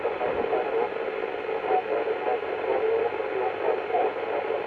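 CB radio receiving on 27 MHz FM through an Alinco DX-SR8 transceiver: a steady hiss of noise, with a weak, distant station barely coming through beneath it.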